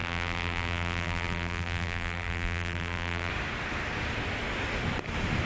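Distant jet aircraft engine noise: a steady rumble and hiss with no distinct events, briefly dipping near the end.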